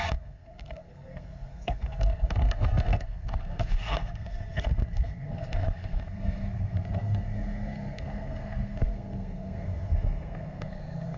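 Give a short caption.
Wind rushing over the microphone of a pole-mounted camera in tandem paraglider flight: a loud low rumble with scattered sharp clicks and knocks.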